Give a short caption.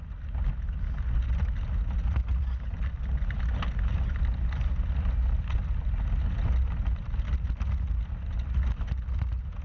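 Off-road vehicle driving slowly over a rocky trail: a steady low rumble from the vehicle, with frequent short knocks and rattles as it jolts over rocks.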